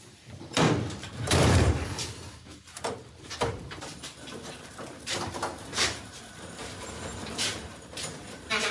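Steel top tool chest being shifted and set down on a steel bottom tool cabinet: a sharp bang about half a second in, then a heavier, rattling metal clunk, followed by lighter knocks and scrapes as it is nudged into position.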